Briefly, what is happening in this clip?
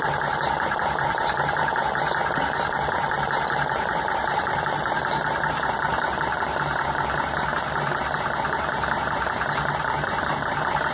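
Bernhardt model hot air engine running steadily, its crank and linkages making a fast, even clatter over a low hum.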